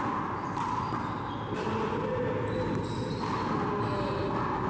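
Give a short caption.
Handball rally.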